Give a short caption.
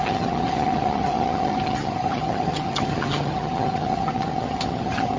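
Steady mechanical hum: a constant mid-pitched whine over a low rumble, with scattered faint sharp clicks.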